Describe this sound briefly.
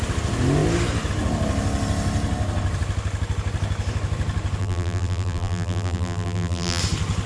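ATV engine working hard in mud.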